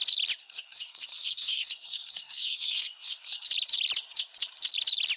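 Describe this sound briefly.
Ciblek alang-alang, a prinia, singing loudly: fast, continuous series of sharp repeated chirping notes, broken only by brief pauses.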